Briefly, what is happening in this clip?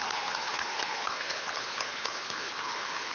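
Audience applause from the stands.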